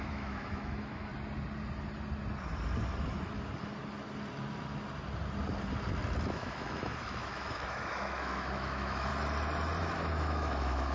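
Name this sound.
tractor engine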